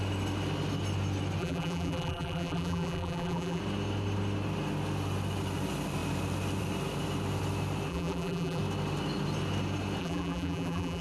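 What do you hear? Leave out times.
Gravely mower's engine running steadily as it chops leaves.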